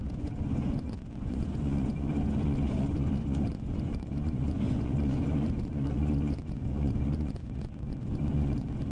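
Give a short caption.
Electric passenger train running at speed, heard from inside the car: a steady rumble of wheels on rail.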